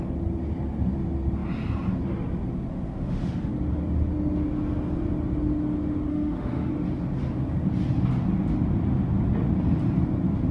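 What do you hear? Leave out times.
Schindler elevator car travelling downward: a steady low rumble and hum of the ride heard from inside the car, with occasional light clicks and knocks.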